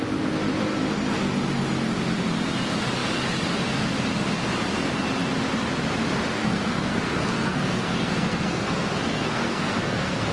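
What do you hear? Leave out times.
Diesel locomotive and its passenger train running into a station, a steady engine drone under rolling wheel noise.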